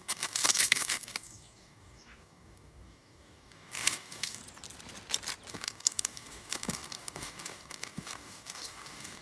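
Thin ice on a frozen puddle cracking and crunching under a Finnish lapphund's pawing: a dense run of crackles for about two seconds. After a quiet pause the dog's footsteps patter over wet leaves and gravel.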